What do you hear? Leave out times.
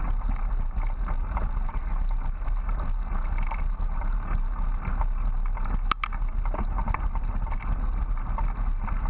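Steady rumble of a bicycle riding a leaf-covered dirt trail, picked up by a GoPro mounted on the handlebars: tyres on the ground and the bike's vibration.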